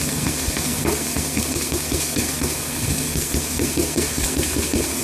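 Cotton swab dabbing paint onto paper: faint, quick taps, about three or four a second, over a faint steady low hum.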